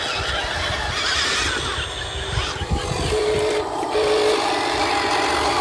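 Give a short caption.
Radio-controlled toy trucks driving, their small electric motors and plastic gearboxes whining.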